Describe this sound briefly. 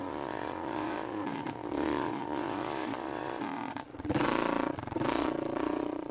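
Air-cooled single-cylinder four-stroke engine from a 1986 Honda TRX200SX ATV, mounted in a converted golf cart, running under way through a makeshift muffler. The engine speed rises and falls over and over as the throttle is worked.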